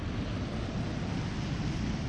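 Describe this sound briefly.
Steady outdoor city-street noise on a wet night: a low rumble with a hiss over it, likely traffic and wind on the microphone.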